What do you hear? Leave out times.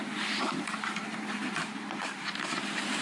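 Plastic Blu-ray case and cardboard slipcover being handled, with scattered clicks and rustles throughout, over a steady low hum.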